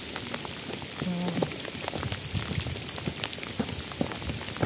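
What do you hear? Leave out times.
Rain pattering steadily.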